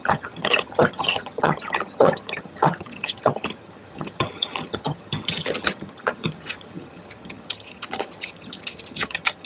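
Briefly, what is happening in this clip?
A person eating close to the microphone: a dense, irregular run of crunching, clicking and wet mouth sounds.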